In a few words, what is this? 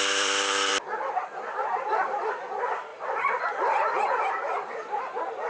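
brush cutter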